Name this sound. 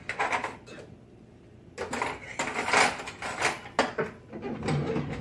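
cutlery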